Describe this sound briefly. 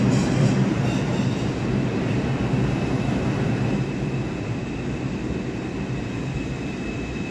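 New York City subway 2 train of R142 cars pulling out of the station: a low electrical hum from the standing train gives way to rumbling and rattling wheels on the rails as it accelerates.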